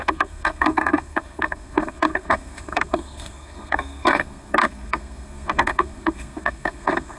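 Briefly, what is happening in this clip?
Handling noise on a handheld 360 camera.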